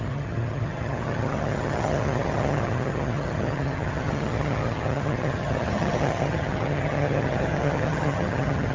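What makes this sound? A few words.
road traffic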